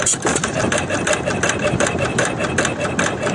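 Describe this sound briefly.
Small antique two-flywheel stationary gas engine running.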